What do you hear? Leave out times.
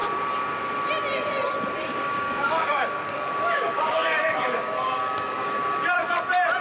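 Youth football match in a large air-supported dome: scattered shouts and calls from players echo around the hall, with an occasional ball kick. Under them runs a steady high hum.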